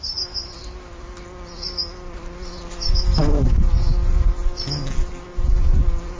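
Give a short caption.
Outdoor ambience.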